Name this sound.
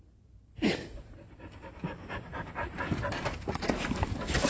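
dog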